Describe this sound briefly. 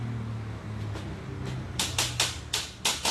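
Sharp metal clinks and taps from bolting together a galvanised slotted-angle steel rack, in small clusters of two or three, over a low steady hum.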